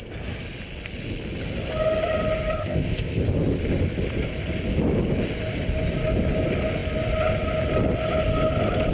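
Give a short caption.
Mountain bike descending a dirt singletrack: tyres rumbling over the dirt and wind buffeting the camera microphone. A steady whine from the bike comes and goes several times.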